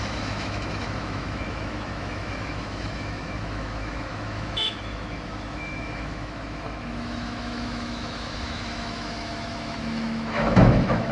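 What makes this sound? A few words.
vehicle engine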